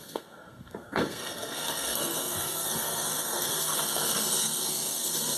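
A sharp click, then water comes on from a rainfall shower head about a second in and sprays steadily.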